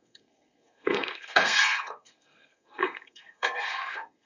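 Metal food-mover scoop scraping across the steel top of a Blackstone griddle, gathering popcorn, in several short scrapes, the longest about a second in and the others near the end.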